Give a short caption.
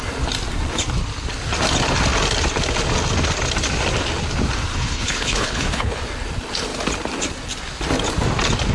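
Wind buffeting the microphone of a mountain bike rider's action camera on a fast dirt-trail descent, with tyre noise and scattered clicks and knocks from the bike over rough ground.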